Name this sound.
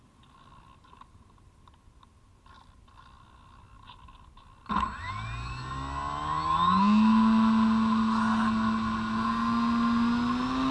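electric motor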